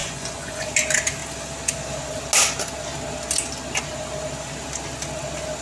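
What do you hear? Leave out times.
A few sharp taps and clicks.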